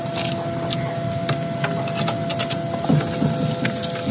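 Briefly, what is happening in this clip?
Scattered small clicks, taps and scrapes of hands working on the cabin's interior, over a faint steady hum.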